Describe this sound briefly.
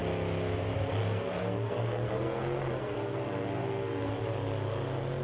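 Outlaw Anglia drag-racing cars' engines, loud throughout.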